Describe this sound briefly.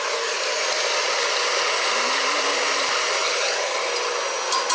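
NutriBullet blender running, blending frozen fruit and almond milk into a smoothie.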